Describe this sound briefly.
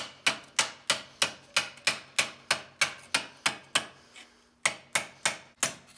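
A small hand hammer striking the edge of a sheet-metal armor helmet held over a steel stake, working the rolled-over edge.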